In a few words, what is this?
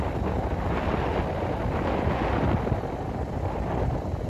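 wind noise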